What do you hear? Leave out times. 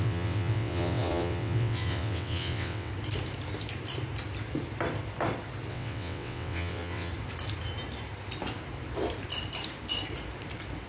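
Metal spoons clinking and scraping against porcelain bowls as people eat, in scattered irregular clicks, over a low steady hum.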